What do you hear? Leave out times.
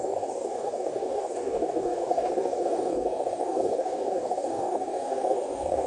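Electric motor and gearbox of a model RC dump truck running with a steady, grainy whir and rattle.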